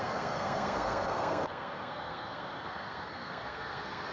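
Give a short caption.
Jet airliner engines on landing approach: steady engine noise that swells and eases.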